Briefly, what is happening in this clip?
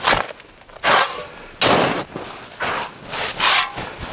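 Snow shovel digging into deep snow that has an icy crust and flinging it aside.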